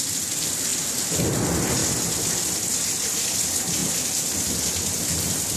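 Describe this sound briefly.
Thunderstorm: steady heavy rain.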